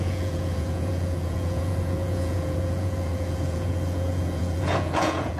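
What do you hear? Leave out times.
Diesel engine of a Komatsu PC200 excavator running steadily under working load, a deep drone with a steady higher whine over it, while the long-reach arm digs.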